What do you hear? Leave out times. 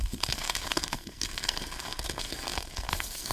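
Blocks of gym chalk crushed and crumbled by hand: an irregular, unbroken stream of crunching and crackling with occasional sharper snaps as pieces break apart.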